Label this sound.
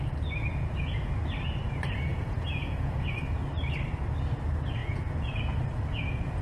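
bird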